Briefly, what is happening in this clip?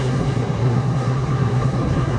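Steady running noise inside a moving locomotive's cab.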